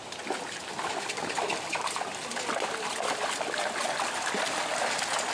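A miniature horse's hooves and cart wheels splashing and sloshing through a shallow creek. Irregular splashes build from about half a second in, with the loudest one around two and a half seconds in.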